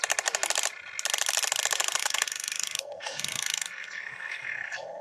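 RC excavator's geared motors running in short bursts as the boom and bucket move, a rapid ratcheting rattle of gears. It comes three times: two bursts of about a second each and a shorter one about three seconds in.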